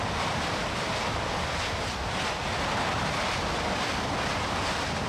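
Kilauea lava fountaining from a fissure vent: a steady rushing noise with faint crackles running through it.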